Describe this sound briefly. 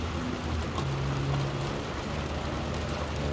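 Steady rain falling, an even hiss of drops.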